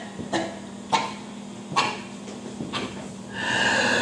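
A handful of separate, irregular knocks and thumps, stage handling noise from a performer moving around a microphone stand on a small stage. A steadier, voice-like sound swells in near the end.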